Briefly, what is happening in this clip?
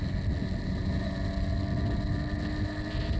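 Yamaha RXZ's 135 cc two-stroke single engine running flat out at high speed on the highway, its pitch climbing slowly as it gains speed, with heavy wind rush over the microphone.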